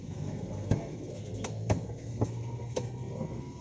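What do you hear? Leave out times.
Butcher's cleaver chopping through a goat head on a wooden chopping block.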